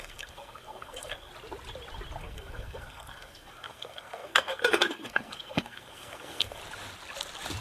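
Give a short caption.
A metal mug scooping stream water and pouring it into an aluminium coffee pot, with several sharp metal clinks of the cup and pot.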